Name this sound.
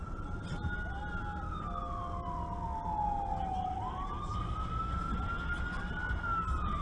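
siren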